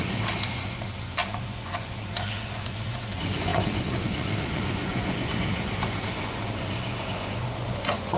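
Scattered light clicks and taps of a black metal lamp bracket being handled and fitted against a wooden base, over a steady low hum.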